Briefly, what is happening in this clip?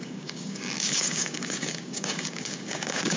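Clear plastic packaging crinkling and rustling as a soft swimbait is worked out of its bag by hand.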